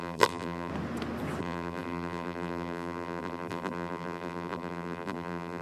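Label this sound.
tennis racket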